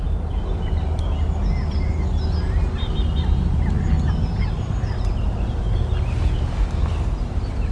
Soundscapes > Nature
A field recording at Blithfield Reservoir, Staffordshire. Morning time.